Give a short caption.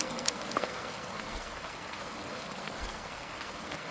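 A steaming lidded pan on campfire embers hissing steadily, with a few sharp crackles from the fire.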